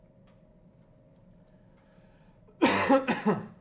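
A man coughing, a quick run of three or four coughs about three seconds in, after a stretch of faint steady room hum.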